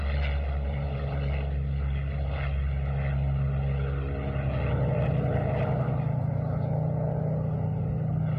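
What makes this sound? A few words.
aircraft engine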